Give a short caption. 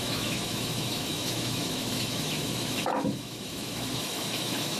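Shower water spraying steadily from the showerhead onto the bather and the tiled stall.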